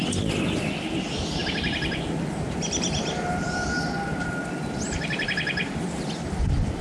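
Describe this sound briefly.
Songbirds chirping and calling repeatedly in the background, with an occasional short whistled note. A few brief low thumps stand out as the loudest sounds.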